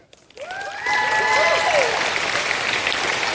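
An audience applauding, starting about half a second in after a brief quiet, with a few voices cheering and whooping near the start of the clapping.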